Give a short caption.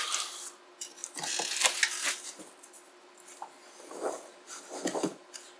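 Bubble wrap and a cardboard shipping box rustling and crinkling in several short bursts as a bubble-wrapped keyboard is lifted out of the box.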